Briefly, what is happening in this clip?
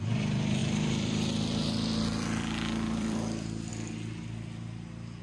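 Chevrolet Silverado's 4.8-litre V8 running through long-tube headers and true dual pipes with no cats and no mufflers, driving past under throttle.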